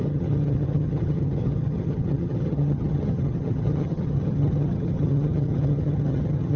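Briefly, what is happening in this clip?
Steady low drone inside the cabin of an Embraer E-190 jet airliner climbing after take-off: its twin CF34 turbofan engines and the rush of air over the fuselage.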